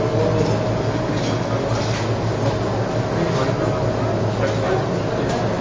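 Steady background hum and hiss of a room, with faint indistinct voices.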